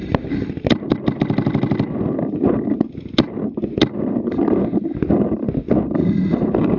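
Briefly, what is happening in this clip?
Irregular sharp pops of paintball shots over a steady low rushing noise during a paintball game.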